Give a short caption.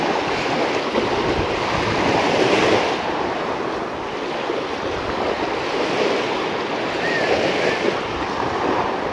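Small sea waves washing onto the beach.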